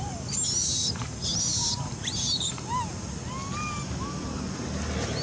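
Young long-tailed macaques screaming: three shrill screams in the first three seconds, then several short, lower squeaks, over a steady low rumble.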